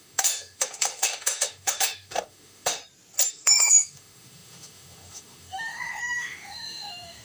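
Irregular metallic clinks and knocks of a spark plug wrench being fitted and worked on a brush cutter's spark plug to remove it. About five and a half seconds in, a rooster crows in the background for about two seconds.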